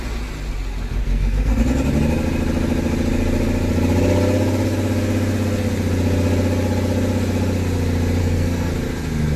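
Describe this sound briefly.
Truck engine heard from inside the cab while driving: the engine note climbs and falls repeatedly, dropping sharply a few times as the truck changes gear.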